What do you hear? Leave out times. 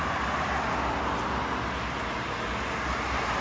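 Steady road traffic noise from cars driving past, a continuous even rush with a low rumble underneath.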